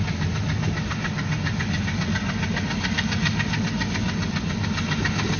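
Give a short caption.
Passenger express train running at low speed: a steady low engine drone from the locomotive over a constant rumble of wheels on the rails, heard through an open coach door.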